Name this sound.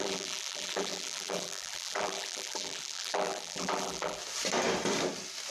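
stirring pan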